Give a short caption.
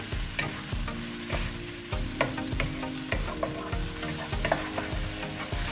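Flat rice noodles and egg sizzling in a hot nonstick frying pan while a wooden spatula stirs them quickly, with frequent light scrapes and taps of the spatula against the pan.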